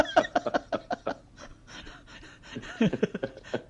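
Breathy laughter and murmured voices from people on a video call, in two short spells.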